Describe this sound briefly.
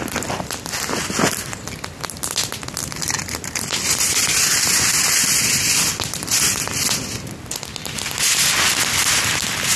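Aluminium foil crinkling and crumpling as it is handled and folded, a dense run of sharp crackles.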